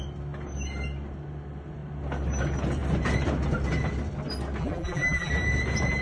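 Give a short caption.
Komatsu PC60 mini excavator's diesel engine running steadily while its hydraulics work the boom, bucket and blade.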